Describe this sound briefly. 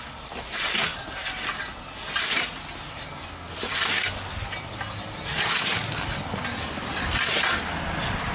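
Hand scythe cutting dry roadside weeds and grass.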